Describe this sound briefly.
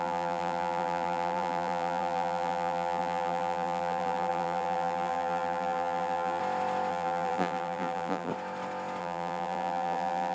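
5-inch gauge Polly Trojan model locomotive running fast on compressed air with its wheels spinning free off the track: a steady mechanical running hum of cylinders, rods and wheels.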